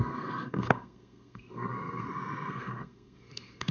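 Scratch-off lottery ticket being scratched, its coating rubbed off in two stretches: a short one at the start, then after a brief pause a steadier one of about a second and a half.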